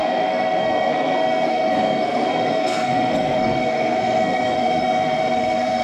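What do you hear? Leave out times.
A loud, steady ringing tone with overtones sounds on the station platform.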